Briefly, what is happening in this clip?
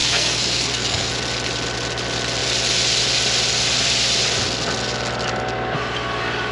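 Crushed rock pouring and rattling out of a tractor's front-loader bucket in several dumps, over the tractor's running engine.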